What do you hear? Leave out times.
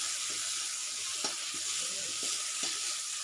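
Ground sweet corn paste sizzling in hot oil in a kadhai while a metal spatula stirs and scrapes it, roasting it. The spatula knocks sharply against the pan now and then.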